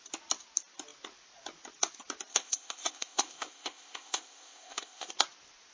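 Typing on a computer keyboard: a quick run of separate key clicks, about five a second, that stops shortly before the end.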